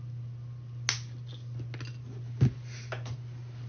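Wire cutters snipping through jewelry wire: one sharp snip about a second in, followed by a few lighter clicks and a duller knock a little after the middle.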